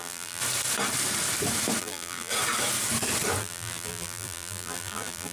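Onions, curry leaves and ginger-garlic paste sizzling steadily in ghee and butter in a kadai on a low flame. A spatula scrapes and knocks against the pan now and then as it stirs.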